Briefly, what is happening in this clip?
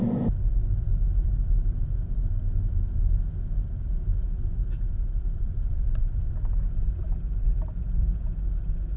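Car driving, heard from inside the cabin: a steady low road and engine rumble.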